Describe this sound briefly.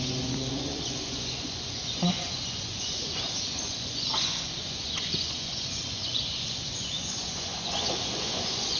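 Steady rush of a shallow river running over rocks, under dense high-pitched chirping of birds and insects.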